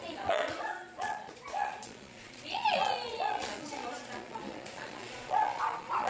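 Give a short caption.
People talking, with a dog barking repeatedly in short yaps.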